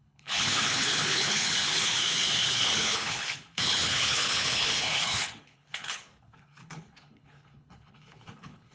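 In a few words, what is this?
drill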